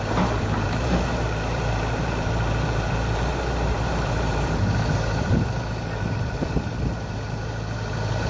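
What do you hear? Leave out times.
Terex TC35 mini excavator's diesel engine running, its note shifting up and down as the boom, arm and bucket are worked hydraulically. A few short clunks come through.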